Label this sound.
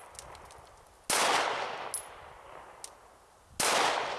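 pistol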